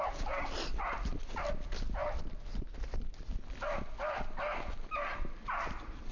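Hunting dog barking over and over, about two barks a second, as it runs a rabbit's scent trail.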